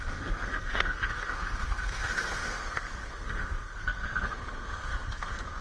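Shallow seawater sloshing and lapping, with a light knock about a second in.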